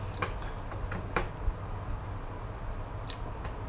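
A few light clicks from a computer mouse, scattered through the pause, with the sharpest about one and a half seconds in and a fainter group near the end, over a low steady room hum.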